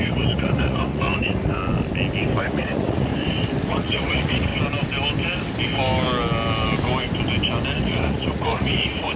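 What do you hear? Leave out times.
Strong wind buffeting the microphone over sea noise aboard a sailboat, with a handheld VHF radio's voice traffic coming through in broken snatches.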